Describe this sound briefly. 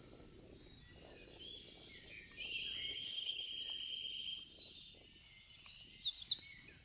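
Several woodland songbirds singing together.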